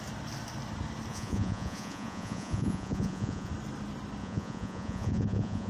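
Supercharged 4.6-litre V8 of a 2003 Ford Mustang Cobra idling steadily, with wind buffeting the microphone several times.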